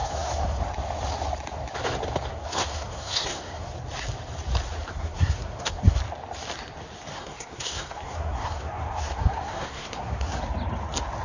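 Footsteps walking through dry grass on open ground, an uneven run of steps over a steady low rumble.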